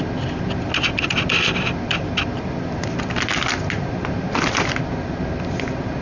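Clear plastic packaging bag crinkling in short bursts as the bagged trim plate inside is handled and turned over.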